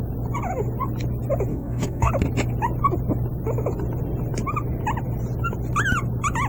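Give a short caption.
Young puppies whimpering: many short, faint, high-pitched squeaks and little falling whines, scattered throughout.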